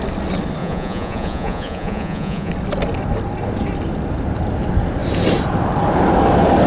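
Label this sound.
e-bike ride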